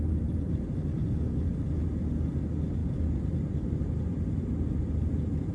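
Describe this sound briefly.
Steady low rumble inside an airliner's cabin in flight: jet engine and airflow noise through the fuselage.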